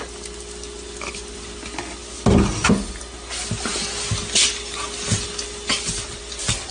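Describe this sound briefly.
Blender motor running.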